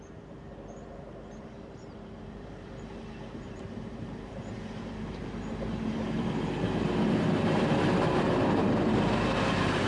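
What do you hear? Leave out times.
Class 185 diesel multiple unit approaching and passing close by.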